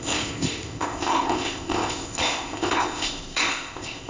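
A slotted steel spoon scraping and stirring dry-roasting yellow moong dal around a metal kadai, the dal grains rustling against the pan. Three sharp clanks about a second apart, as the spoon knocks the pan.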